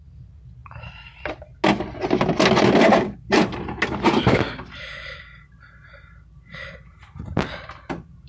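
A VHS cassette being pushed into a VCR: a quick run of clicks and plastic-and-metal clatter as the loading mechanism takes the tape in, then a single sharp click shortly before playback starts.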